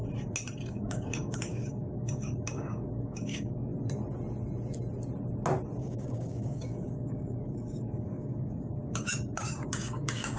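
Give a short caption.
A spoon clinking against a bowl in quick runs of small clicks as sauce ingredients are spooned in and stirred.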